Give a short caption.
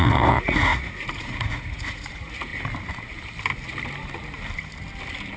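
Dragon boat paddles stroking through river water, with repeated small splashes and water noise.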